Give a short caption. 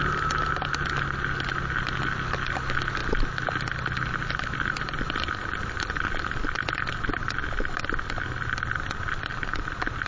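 Travelling along a road in traffic.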